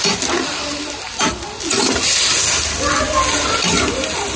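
A metal spatula stirring and scraping roasted vermicelli in a hot steel kadhai as milk is mixed in, with several sharp scrapes of the spatula against the pan. A steady sizzle comes from the milk on the hot pan.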